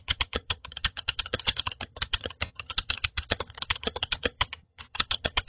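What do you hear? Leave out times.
Continuous fast typing on a Redragon K617M compact keyboard with Redragon magnetic Hall-effect linear switches: a dense run of keystrokes, broken by a few short pauses.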